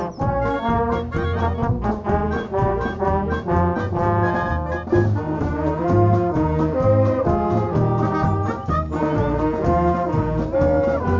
Wilhelm-Kuhr-Straße, Berlin, Germany - Freier Bläser Chor Berlin: the brass bands easter concert
The Freier Bläser Chor Berlin has been in existence since 1926 - the oldest brass band in Berlin. This 2pm concert, in the Bürgerpark Rosengarten Pavilion, took place in beautiful, warm, sunny spring weather.
20 April 2019